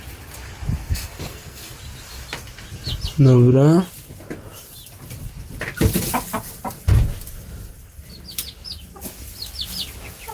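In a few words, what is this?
chicken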